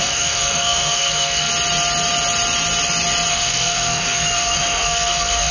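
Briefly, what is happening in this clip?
TIG welding arc running steadily as filler rod is fed into the seam of a patch on a rusted fuel tank: a constant hiss and buzz with a faint whine.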